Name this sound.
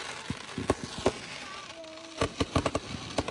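fireworks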